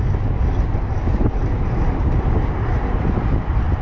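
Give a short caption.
Wind rushing and buffeting over the microphone of a camera on a fixed-gear bicycle ridden through city streets, with tyre-on-asphalt road noise, passing motor traffic and occasional knocks.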